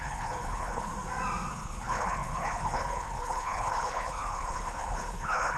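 A pack of deer hounds baying as they run a deer, several voices overlapping in long, drawn-out cries.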